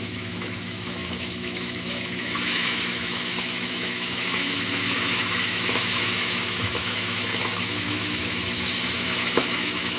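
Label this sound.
frying food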